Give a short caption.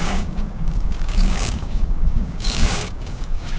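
Sailboat winch cranked with a winch handle, hauling in a line under load, its pawls ratcheting in repeated spells of clicking over a steady low rumble.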